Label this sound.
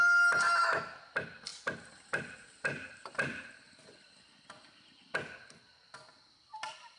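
rooster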